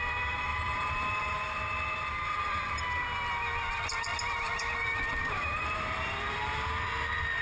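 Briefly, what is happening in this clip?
Go-kart motor heard on board during laps, a whine that falls off into the corners and climbs again on the straights, over low road and tyre noise.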